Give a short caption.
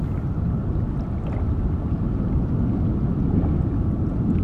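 River current heard underwater as a muffled, steady low rumble.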